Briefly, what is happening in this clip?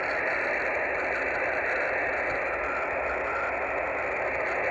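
Rushing receiver hiss from a transceiver's speaker, tuned to a 47 GHz rain-scatter path.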